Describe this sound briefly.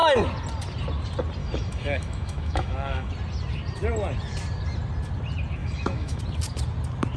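Tennis balls struck by racquets and bouncing on a hard court during a rally.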